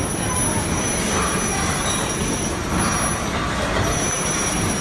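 Steady background hubbub of a large store: an even rumble with faint distant voices and a thin, high-pitched whine.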